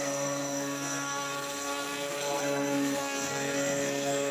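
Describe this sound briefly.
Radio-controlled model airboat's motor and air propeller running with a steady buzzing whine.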